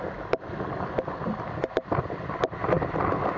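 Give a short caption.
Rushing, buffeting noise of wind on the microphone and water around a kayak in rough weather.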